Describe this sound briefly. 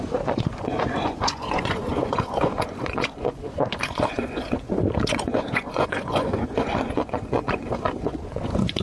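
Close-miked eating: a person biting into and chewing a skewered, chili-powder-dusted snack, a dense, continuous run of small mouth clicks and smacks.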